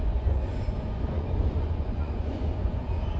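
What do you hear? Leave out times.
A 1972 Rohr-built BART A car running at speed between stations, heard from inside the car: a steady low rumble of wheels on rail with car-body and track noise.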